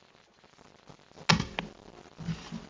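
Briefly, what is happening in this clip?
Backgammon checkers being picked up and set down on a wooden backgammon board.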